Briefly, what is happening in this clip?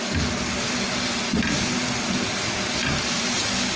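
Grated carrot, onion and spices sizzling in oil in a frying pan while being stirred with a spatula: a steady hiss with a few soft knocks of the spatula on the pan.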